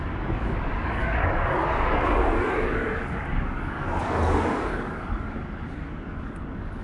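Road traffic: two cars pass close by, the first swelling and fading over about three seconds, the second, briefer one peaking about four and a half seconds in, then a steady low hum of traffic.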